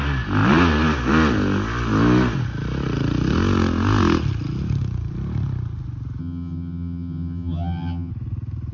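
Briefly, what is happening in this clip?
Dirt bike engine revving up and down over and over as the rider works it through rough ground.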